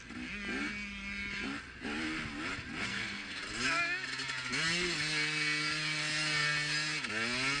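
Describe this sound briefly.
KTM 250 XC two-stroke dirt bike engine under racing throttle, revving up and falling back again and again through the gears.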